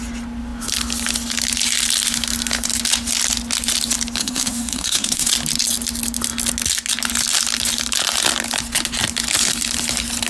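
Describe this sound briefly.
Foil wrapper of a 2020 Donruss baseball card pack being torn open and crinkled by hand.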